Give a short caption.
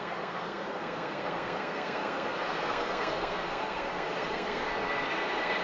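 Airbus A321-231's IAE V2500 turbofans running at low power on the ground: a steady jet rush with a thin high whine.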